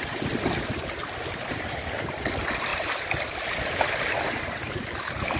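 Wind buffeting the microphone in gusts over the wash of the sea against the shore.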